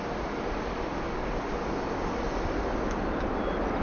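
Jet airliner engines running, a steady rushing noise that grows a little louder about a second in.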